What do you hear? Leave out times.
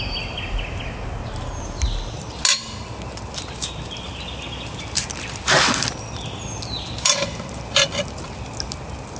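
Scattered knocks, clicks and clinks of objects being handled, irregular and never settling into a rhythm, over a steady low outdoor hiss, with a few faint bird chirps.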